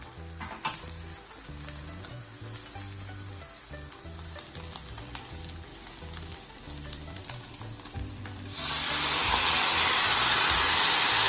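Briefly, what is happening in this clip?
Sliced onion and green pepper sizzling in a hot nonstick frying pan beside fried tofu, with tongs clicking against the pan as the vegetables are tossed.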